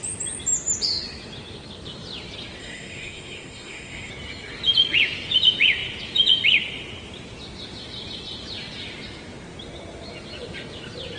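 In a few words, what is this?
songbird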